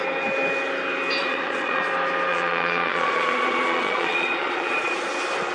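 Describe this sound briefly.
Engines and pumps of heavy construction machinery on a concrete-pouring barge running steadily: a continuous drone with several held tones that waver slightly in pitch.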